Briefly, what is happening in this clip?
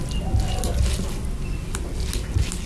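Fingers mixing and squeezing rice with dal on a plate: soft squishing with a few sharp clicks.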